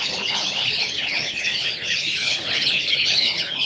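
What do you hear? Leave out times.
Many caged oriental magpie-robins singing at once: a dense, unbroken chorus of rapid whistles and chirps.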